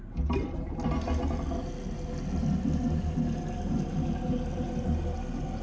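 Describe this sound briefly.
Briggs toilet flushing and its tank refilling through a new fill valve.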